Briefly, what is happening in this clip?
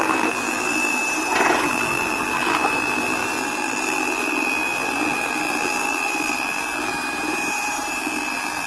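Electric drill running steadily with a high, even whine, turning a paint-mixer paddle that stirs a batch of homemade soap.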